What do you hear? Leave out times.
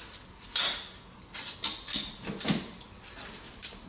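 Hand tool clinking and knocking against the copper pipe end and fitting of a baseboard heater element: irregular sharp metallic clicks and clanks, with a few louder knocks.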